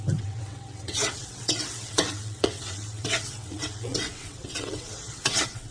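Metal spoon stirring a sizzling, foaming butter mixture in a large aluminium wok. From about a second in it gives a run of sharp scrapes and taps against the pan, over a steady low hum.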